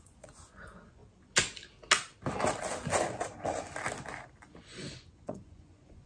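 Close-miked eating and food-handling noises: two sharp clicks about a second in, then a couple of seconds of crackling as pizza is eaten and a plastic dip pot is handled, and one more click near the end.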